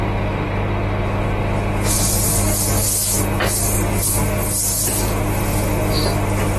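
Steady low electrical hum. About one and a half seconds in, a run of soft, hissy rubbing strokes starts, with a couple of faint clicks, and dies away about five and a half seconds in.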